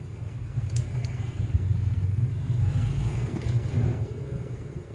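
Steady low, engine-like rumble in the background, with faint clicks and light scrubbing as a swab cleans the flyback transformer's casing about midway.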